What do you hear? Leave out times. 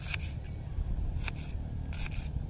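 Kitchen knife slicing through a red onion against a board.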